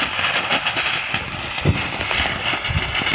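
Ground fountain firework spraying sparks: a steady hiss with rapid, irregular crackling pops, the loudest pop about two seconds in.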